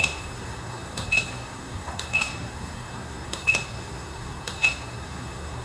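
Remote control of an RGB LED light kit pressed five times, about a second apart, each press a faint click with a short high beep, as the light colour is changed.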